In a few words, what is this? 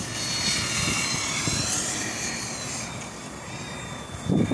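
model airplane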